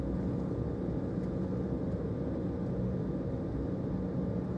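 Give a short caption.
Cabin noise of an Embraer 190 taxiing, its GE CF34 turbofans at low taxi power heard from a window seat beside the wing: a steady drone with a few steady hums.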